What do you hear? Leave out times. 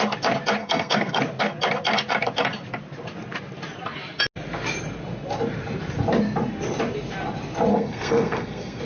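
Metal clicks and clanks from hand tools working on a hydraulic press's hose fittings.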